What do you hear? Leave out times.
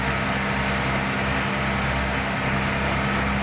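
Outrigger fishing boat's engine running steadily under way, with water rushing along the hull.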